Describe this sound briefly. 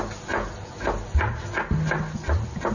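Chef's knife slicing ginger into thin strips on a wooden cutting board.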